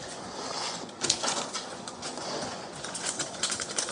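Yu-Gi-Oh trading cards being shuffled through in the hands: soft, irregular clicks and rustling of card stock.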